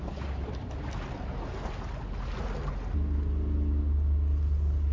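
Wind on the microphone and water lapping. About three seconds in, a steady low engine hum starts and becomes the loudest sound.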